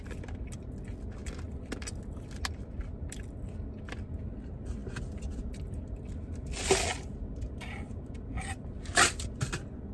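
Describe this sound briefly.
Close-up eating sounds: chewing and mouth noises, with a plastic fork scraping and clicking in a plastic takeout container.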